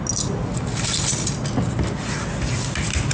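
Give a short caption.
Grey plastic model-kit sprues and parts clicking and clattering as they are handled and set down on a cutting mat: scattered light knocks.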